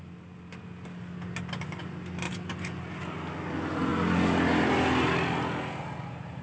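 A motor vehicle passing by: its engine grows louder to a peak about four and a half seconds in, then fades away.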